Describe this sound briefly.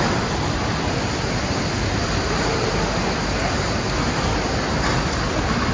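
Steady outdoor city ambience: an even wash of background noise with no distinct events.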